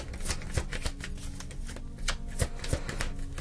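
A deck of tarot cards being shuffled by hand: an irregular run of crisp card clicks and flicks, several a second.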